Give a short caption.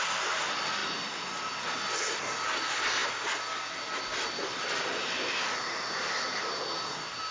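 RAYBAO 1300 W, 1.5 hp filtered car dryer blower running flat out: a loud rush of air over a steady high-pitched motor whine. It swells louder a few times as the blast is swept across the wet body panels of a freshly washed car, blowing the water off.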